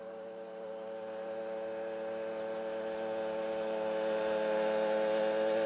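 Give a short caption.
Two small two-stroke moped engines running at a steady speed as the mopeds approach, a buzzing drone that grows steadily louder.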